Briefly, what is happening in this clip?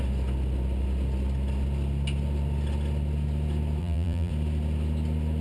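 Race car engine heard from inside the cockpit, running at low speed.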